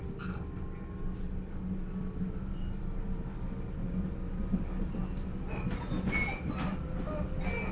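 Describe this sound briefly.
Onboard running sound of JR 311 series motor car KuMoHa 311-2 as the train gathers speed. The traction motor and gear whine rises steadily in pitch over the low rumble of the wheels, with scattered clicks over rail joints. It grows louder.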